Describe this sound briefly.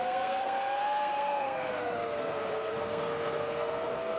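Brushless motors and 3-inch propellers of a toothpick micro quadcopter (Eachine 1105 5200kV motors, Emax Avan 3x2.4 props) whining in flight, heard from a camera mounted on the quad.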